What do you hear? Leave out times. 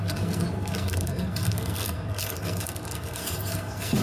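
Packaging being handled.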